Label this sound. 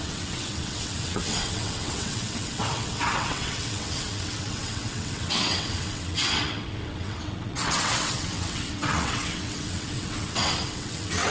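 CO2 cylinder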